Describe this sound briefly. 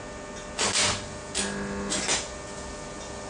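Electric arc welding: the arc crackles and sputters in repeated bursts as it is struck and broken.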